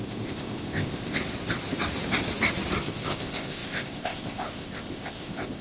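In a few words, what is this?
dog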